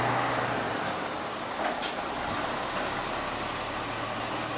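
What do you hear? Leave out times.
City bus passing close by and pulling away.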